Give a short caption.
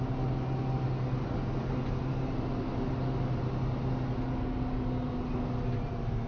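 Deutz-Fahr 6185 TTV tractor's six-cylinder diesel running steadily under way, heard from inside the cab as an even drone.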